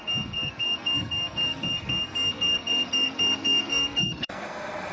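A pedestrian traffic light's audible signal for the blind sounds while the green man shows: rapid, short, high-pitched beeps, about four a second, over a traffic rumble. It cuts off abruptly about four and a half seconds in, leaving steady traffic noise.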